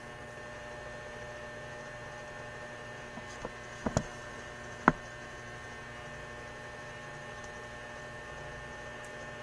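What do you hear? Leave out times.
Steady electrical hum with several steady whining tones underneath, broken by a few short, sharp knocks and clicks.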